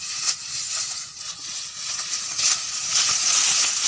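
Tall grass rustling and swishing as people push through it on foot, with light crackles of stems, getting louder as they come closer.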